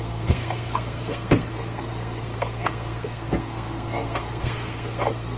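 Knife and fork cutting steak on a plate: a handful of short, scattered clicks and scrapes, the loudest about one and a half seconds in, over a steady low hum.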